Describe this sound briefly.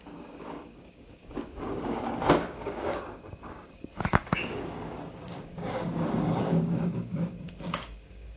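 Cardboard box being slit open along its taped seam with a blade: irregular scraping and rustling of cardboard and tape, with a few sharp knocks as the box is handled.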